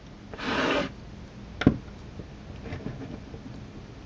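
McFarlane Robocop plastic action figure being pulled off its display stand: a brief scraping rub about half a second in, then one sharp click, followed by faint handling of the plastic figure.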